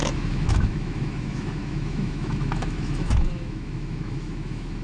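A car's steady low rumble heard inside the cabin, broken twice by a sharp thump, the two about two and a half seconds apart.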